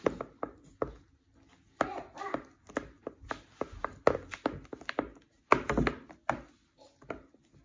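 A spatula folding melted chocolate into whipped cream, knocking and scraping against the mixing bowl in irregular taps, loudest about five and a half seconds in.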